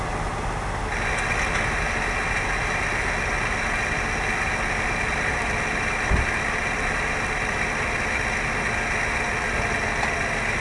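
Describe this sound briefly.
Electric motor and propeller of a radio-controlled airplane running steadily in flight, with rushing air.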